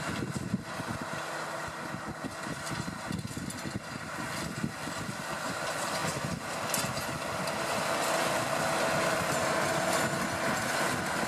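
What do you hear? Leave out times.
Deutz-Fahr 6155 tractor's diesel engine running steadily under load while it pulls a power harrow and disc cultivator through the soil.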